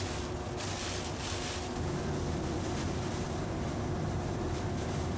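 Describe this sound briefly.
Steady machinery hum in a rice mill.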